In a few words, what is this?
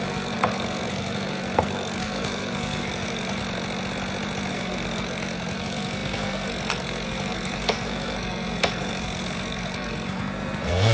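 chainsaw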